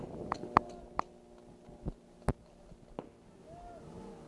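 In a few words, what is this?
paintball marker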